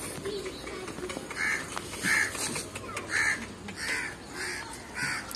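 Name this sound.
crow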